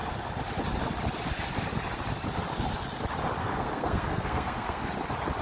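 Small waves breaking and washing up a sandy beach in a steady surf, with wind rumbling on the microphone throughout.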